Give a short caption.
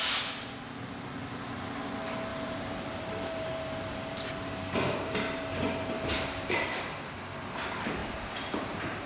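Workshop background.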